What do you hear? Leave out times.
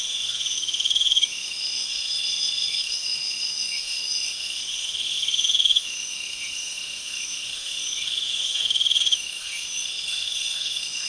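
Night chorus of insects.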